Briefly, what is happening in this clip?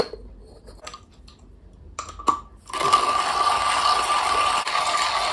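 Coffee beans clattering into a Comandante C40 hand burr grinder, a few clicks as the grinder is handled.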